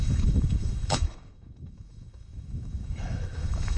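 A single 12-gauge shotgun shot about half a second in, with wind rumbling on the microphone around it.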